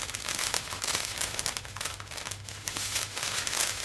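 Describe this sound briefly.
Plastic packaging of a diamond-painting kit crinkling and rustling as it is handled, a dense, unbroken run of small crackles.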